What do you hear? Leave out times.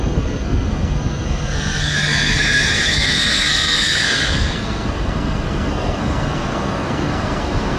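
E6+E5 series Shinkansen pulling in and slowing to a stop: rumbling running noise with a faint motor whine slowly falling in pitch as it decelerates.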